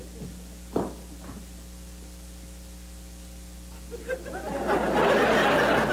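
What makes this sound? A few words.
audience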